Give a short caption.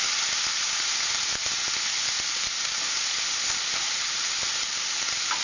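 Diced pork belly sizzling steadily in a hot frying pan, frying in the fat it releases with no oil added, while a spatula spreads and turns the pieces in the pan.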